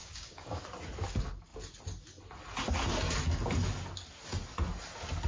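Labrador puppy scuffling about on a wooden floor and nosing at her toys: irregular paw steps, knocks and rustles. These are busiest around the middle, with one sharp knock near the end.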